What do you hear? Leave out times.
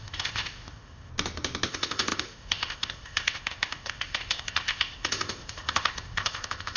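Fast typing on an ASUS ROG Claymore II mechanical keyboard with ROG RX Red linear switches.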